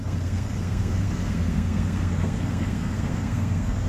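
Rally truck's engine running at low revs as the truck moves slowly, towing a car on a strap, with a steady low hum throughout.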